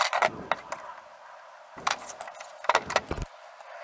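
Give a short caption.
Pieces of steel angle and square tubing clinking and clanking as they are handled and set down, in several short bursts of metal-on-metal knocks.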